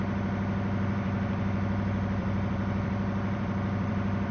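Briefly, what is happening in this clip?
Boat engine running steadily under way, a loud, even low drone with a constant hum, over the rush of the boat's wake.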